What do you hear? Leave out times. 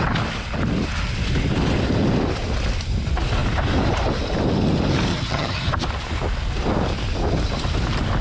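Steady wind rush on the camera microphone mixed with the rumble and rattle of a mountain bike riding fast down a dirt trail.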